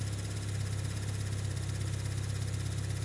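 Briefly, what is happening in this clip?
Fiat Palio 1.2i four-cylinder petrol engine (code 178B5000) idling steadily with a low, even hum.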